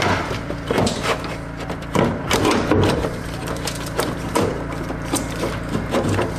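Blower motor being twisted and worked loose in its plastic housing: irregular knocks, clicks and scraping of plastic against plastic.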